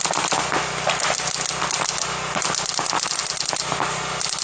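Paintball markers firing in rapid volleys of sharp pops, several a second. The densest run comes about two and a half to three seconds in.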